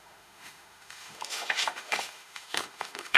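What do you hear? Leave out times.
Paper quick-start leaflet rustling as it is handled and folded: a series of short crinkles.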